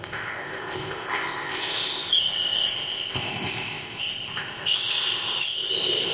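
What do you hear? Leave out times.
Table tennis rally: the ball clicking off the table and bats, with repeated short, high squeaks of shoes on the hall floor, in a large echoing hall with voices from elsewhere.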